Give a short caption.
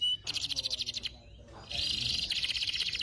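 Domestic canary singing.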